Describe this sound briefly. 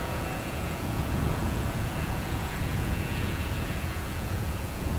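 Diesel-electric freight locomotives running at low power as a grain train creeps along slowly: a steady low engine drone with faint higher swells.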